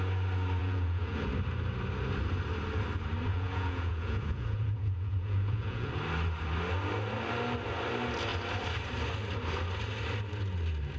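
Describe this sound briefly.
Jet boat engine running at a steady cruise, with the rush of water beneath the hull.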